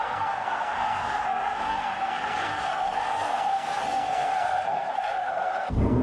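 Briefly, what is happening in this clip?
A pickup truck's spinning tyres squeal in a steady, slightly falling screech.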